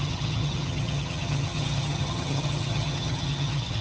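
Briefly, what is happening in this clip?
An engine running steadily with a constant low drone, under the gushing of thick mud slurry pouring out of a suction dredge's discharge hose.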